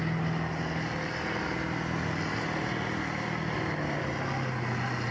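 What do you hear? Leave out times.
Diesel farm tractor's engine working hard at full throttle as it drags a weighted tractor-pulling sled.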